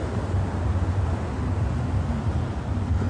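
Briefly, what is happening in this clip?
Small waves breaking and washing up a sandy beach in a steady wash of surf, with wind on the microphone adding a low rumble.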